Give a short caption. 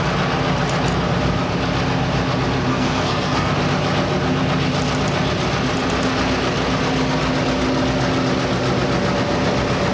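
Two diesel-electric freight locomotives, an F-unit in the lead and a road switcher behind it, approaching and passing with their engines running steadily. The sound grows gradually louder as they come close, and the freight cars roll along behind.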